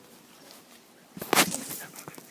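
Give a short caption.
A dog pushing its head up close to the camera.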